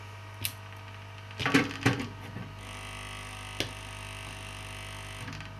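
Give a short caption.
Aoyue INT852A+ hot air rework station running with a steady low hum while heating a circuit board.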